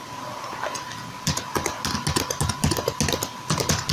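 Computer keyboard typing: after about a second and a half of quiet, a quick run of around fifteen keystrokes as a password is typed in. A faint steady high whine sits underneath.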